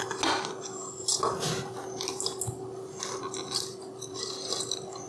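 Sugar being poured and scraped into a stainless steel mixer bowl: soft grainy rasping and scraping with a few small clicks, over a faint steady hum.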